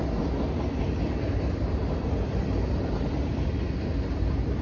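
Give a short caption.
Empty open-top coal gondolas of a freight train rolling past, their steel wheels rumbling and clattering on the rails in a steady, continuous sound.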